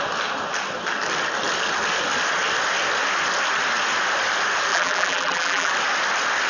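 Audience applauding: steady, dense clapping from a seated crowd.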